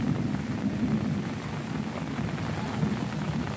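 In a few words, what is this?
thunderstorm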